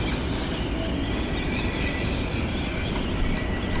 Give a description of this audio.
Nautical basin, shipbuilding with the wind - recorded with ZoomH4